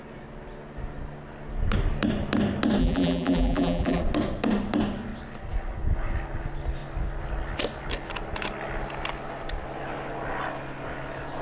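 Small hammer tapping a pin punch to drive the roll pin out of a car key blade held in a metal key jig: a quick run of light, sharp taps, about five a second, lasting some three seconds, then a few scattered clicks.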